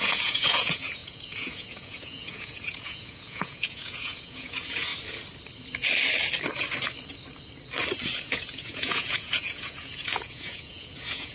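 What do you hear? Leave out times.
Dry leaves, twigs and soil rustling and crackling in irregular bursts as small termite mushrooms are dug out by hand and knife.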